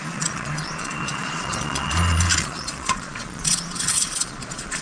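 Light clicks and small metallic rattles from a small black object being handled and turned over in the hands. A brief low hum comes about two seconds in, and a sharper click just after three seconds.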